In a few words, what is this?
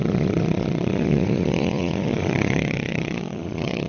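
motorcycle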